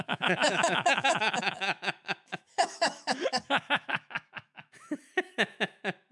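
Men laughing hard: a dense, overlapping burst of quick rhythmic laughs that thins out and fades over the last couple of seconds, then stops suddenly.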